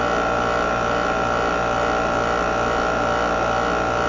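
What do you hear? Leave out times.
Mastercool 69110 refrigerant recovery machine running steadily, its compressor drawing refrigerant out of the car's A/C system: a constant mechanical hum with a steady high whine.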